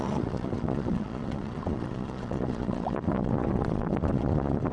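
Wind buffeting the camera microphone on a sailboat out on open water, a steady rush that turns into heavier, louder gusts about three seconds in.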